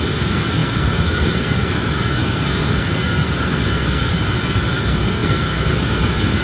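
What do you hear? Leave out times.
Steady road and engine noise inside a moving car's cabin: a low, even rumble with a faint steady tone higher up, unchanging throughout.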